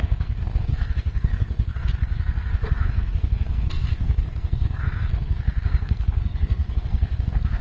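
A steady, fluttering low rumble of outdoor background noise. Several faint, short calls come at intervals over it.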